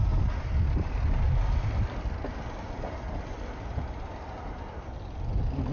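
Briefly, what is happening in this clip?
Mountain bike descending a dirt singletrack: wind buffeting the microphone over the roll of the tyres and the rattle and clatter of the bike.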